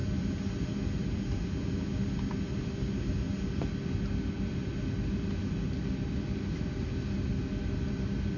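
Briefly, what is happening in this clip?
Steady rumble of a Boeing 757-300's jet engines idling, heard inside the passenger cabin, with a steady hum of a few tones over it.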